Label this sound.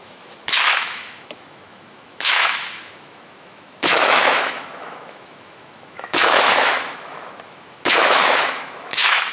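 gunshot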